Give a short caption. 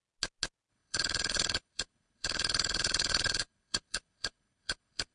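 Kodi user-interface navigation clicks as the cursor steps down a list.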